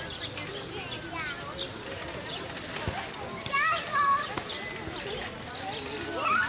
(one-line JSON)
{"title": "Ικονίου, Λυκούργου Θρακός και, Ξάνθη, Ελλάδα - Park Megas Alexandros/ Πάρκο Μέγας Αλέξανδρος- 12:30", "date": "2020-05-12 12:30:00", "description": "Kids playing, people talking distant.", "latitude": "41.14", "longitude": "24.89", "altitude": "72", "timezone": "Europe/Athens"}